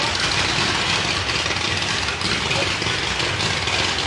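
Fireworks display going off in a steady, dense crackle and rumble, with no single bang standing out.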